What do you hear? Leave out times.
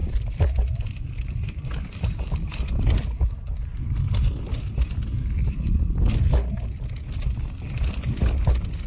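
Norco Range carbon enduro mountain bike descending a rough dirt trail at speed: a steady low rumble of tyres on dirt with wind buffeting the camera microphone, and frequent sharp clicks and clacks of the chain and frame rattling over roots and bumps.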